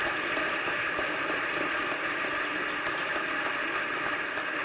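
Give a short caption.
Large crowd applauding in a hall.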